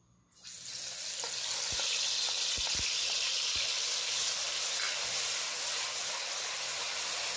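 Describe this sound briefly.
Ground onion, garlic and pepper hitting hot oil in a wok.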